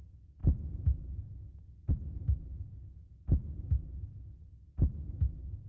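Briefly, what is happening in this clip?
A slow, deep thumping beat on the soundtrack.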